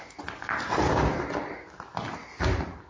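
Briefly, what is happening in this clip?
A few knocks and bumps.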